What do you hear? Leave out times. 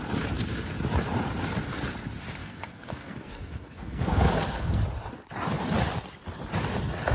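Salomon skis scraping and hissing over packed, chopped-up snow, the noise swelling and fading with each turn.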